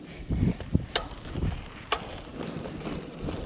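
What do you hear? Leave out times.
Bicycle tyres rolling on a concrete footpath, heard from a chest-mounted GoPro: a low, steady rumble with a few sharp clicks and knocks as the bike runs over the path.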